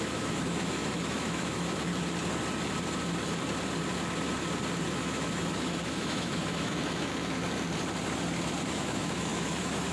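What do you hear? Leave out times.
Tractor-powered mobile rice mill running steadily under load: belt-driven hulling and polishing machinery with the tractor's diesel engine behind it, and a faint steady whine over the din.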